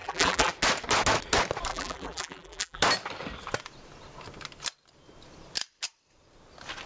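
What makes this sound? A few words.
gunshot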